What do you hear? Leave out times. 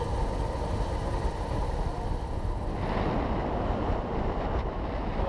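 Ride noise on board a Mondial Turbine fairground ride as it starts and swings up: a steady mechanical drone mixed with voices.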